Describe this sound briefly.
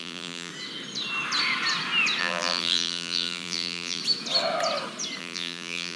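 Birds chirping and calling, many short rising and falling notes.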